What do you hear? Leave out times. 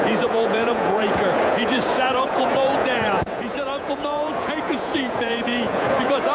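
Arena crowd noise of many voices during live basketball play, with a ball being dribbled on the hardwood court. The sound drops suddenly in level a few times.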